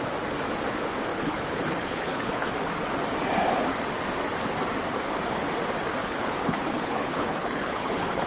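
Shallow creek water running steadily over rocks, close to the microphone.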